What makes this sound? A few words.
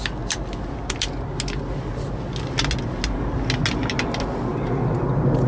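clicks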